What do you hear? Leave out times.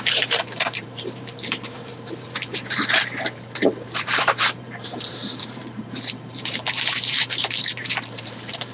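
Irregular crinkling and rustling of trading cards and foil card-pack wrappers being handled and shuffled.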